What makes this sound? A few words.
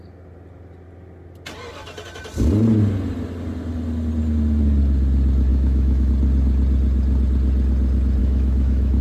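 car engine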